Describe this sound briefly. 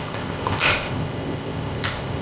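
An aerosol can sprays in about six short bursts onto the throttle body's bolts.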